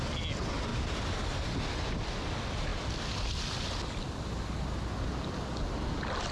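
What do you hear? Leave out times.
Ocean surf and whitewater washing around a surfboard, with wind buffeting the camera microphone as a steady low rumble.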